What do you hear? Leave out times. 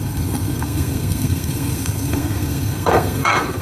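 Chopped onions going into hot olive oil in a non-stick wok and frying with a light sizzle.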